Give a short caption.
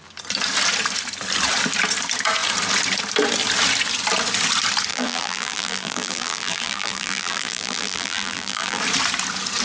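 A hand stirring live crawfish in a water-filled stainless steel sink: splashing water with many small clicks and rattles of shells.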